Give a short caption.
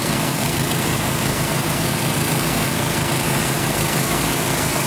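Engine of a floating gold dredge running steadily at constant speed, with a fast even low throb.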